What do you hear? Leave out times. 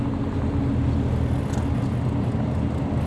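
A moored ship's engine running with a steady low hum.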